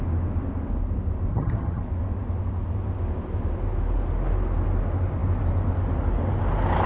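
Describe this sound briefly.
A car driving along a road: steady low rumble of engine and tyres on the road surface.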